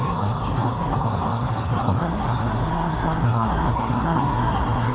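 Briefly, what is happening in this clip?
Insects calling in one steady, unbroken high-pitched drone, over a low background rumble.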